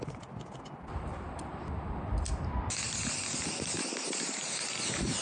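Aerosol spray paint can hissing steadily as paint is sprayed onto a rifle, starting about halfway through, just after a single sharp click.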